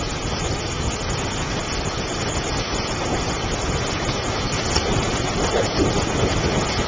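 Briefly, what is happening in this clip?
Stream water rushing steadily, slowly growing louder.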